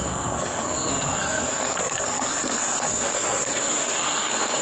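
Insects buzzing steadily in a high band over the rushing noise of a bicycle rolling along a path. The rush grows a little louder near the end.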